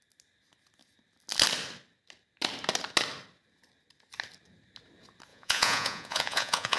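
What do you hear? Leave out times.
Crinkling and crackling of a Kinder Joy egg's plastic packaging and foil lid being handled and peeled open.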